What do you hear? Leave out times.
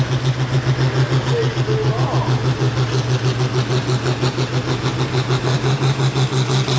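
Farm stock diesel tractor engine running hard under load with a steady, rapidly pulsing note.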